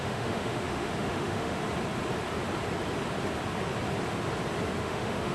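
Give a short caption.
River rapids rushing over rock ledges: a steady, even rush of water.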